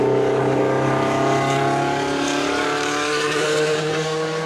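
Historic Formula 1 car's engine running at high revs as it passes. Its pitch climbs through the middle and changes abruptly about three seconds in.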